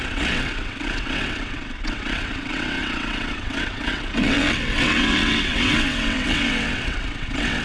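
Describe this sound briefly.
Dirt bike engine, a 2007 Yamaha YZ450F four-stroke single, running under load on a trail ride, its pitch rising and falling as the throttle is worked. Frequent short knocks and clatter run through it as the bike goes over rough ground.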